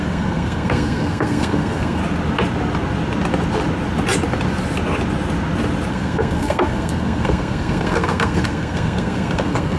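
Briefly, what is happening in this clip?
Cardboard Funko Pop box being handled and opened by hand: scattered light taps, clicks and rustles.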